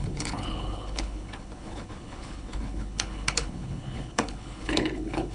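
Light, scattered clicks and taps from hand-handling a steel bicycle brake cable against the plastic door-hinge bracket of a Bosch dishwasher, with a few clustered near the start and again later on.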